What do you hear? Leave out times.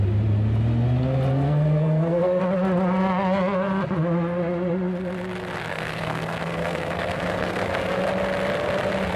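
Off-road race cars' engines revving hard.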